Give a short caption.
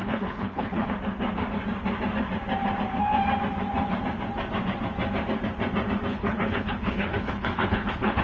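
Steam locomotive working hard under power as it approaches, its exhaust beats coming in a rapid, even rhythm.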